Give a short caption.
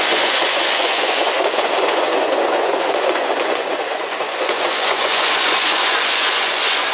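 C11 2-6-4 tank steam locomotive and its passenger coaches passing close by: the sound builds as the train comes on, and the coaches' wheels clatter over the rail joints as they go past.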